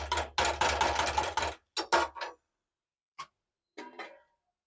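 Steel slotted spoon scraping and pressing potato filling against a steel kadai in quick strokes for nearly two seconds. A few lighter knocks follow, then a short metallic clink about four seconds in as the spoon is set down on the stove.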